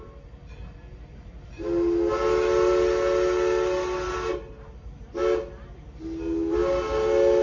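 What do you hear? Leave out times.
Steam whistle of East Broad Top No. 16, a steam locomotive, sounding a chord of several notes in blasts: the tail of one long blast.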